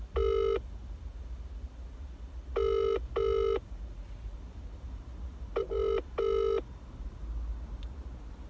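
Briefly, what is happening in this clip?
Phone ringing tone played through a smartphone's loudspeaker on speakerphone.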